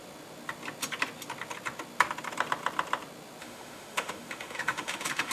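Keys being typed on a Commodore Amiga 1000 keyboard with mechanical key switches: three quick runs of clicking keystrokes with short pauses between them.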